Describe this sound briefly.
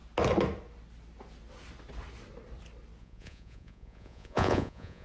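Bottles, jars and packages knocking as they are handled and set down on a counter.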